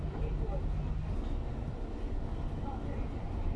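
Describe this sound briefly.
Bus engine and driveline running under way, heard from inside the passenger saloon.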